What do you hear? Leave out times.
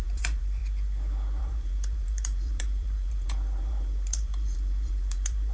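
Steel tweezers clicking and tapping against a small plastic-cased variable capacitor as it is pried apart.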